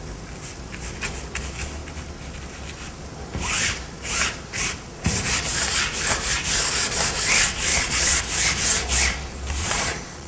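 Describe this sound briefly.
A hand scrubbing a small pad over a painted canvas.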